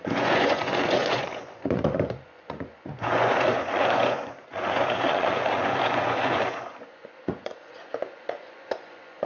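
Hand-held immersion blender running in three runs of a couple of seconds each, whirring through a liquid mix of hot crème anglaise, dark chocolate and gelatin in a glass bowl. After the third run it stops, leaving a few light knocks.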